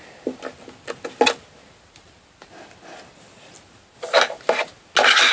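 Slime and its small plastic pot being handled: a few light clicks and taps, then near the end a loud, dense rubbing and crackling as the slime is worked in the hands.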